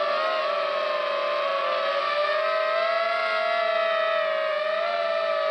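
Multirotor drone's electric motors and propellers whining steadily, heard from its own onboard camera, the pitch wavering up and down slightly as it manoeuvres.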